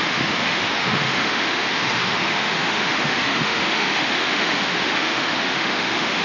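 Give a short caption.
Schoharie Creek in flood: a swollen, muddy river rushing past as a steady, even wash of water noise.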